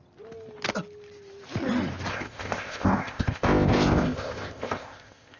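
A fight scene's blows: scuffling hits and then a heavy thump about three and a half seconds in as a man is slammed against the front of a Cadillac.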